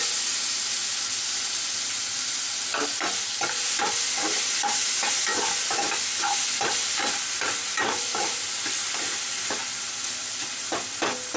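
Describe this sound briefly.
Chopped tomatoes sizzling in hot oil and ghee in a steel pan, while a steel ladle stirs them, scraping and clicking against the pan many times. The sizzle slowly dies down as the tomatoes cook.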